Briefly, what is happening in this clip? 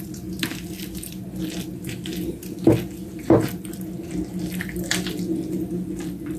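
A utensil stirring and squishing through a mayonnaise-coated potato, beetroot and chicken salad in a tray, faint wet clicks and squelches throughout.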